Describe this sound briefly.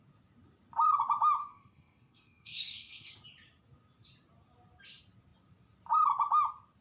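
Zebra dove (perkutut) cooing.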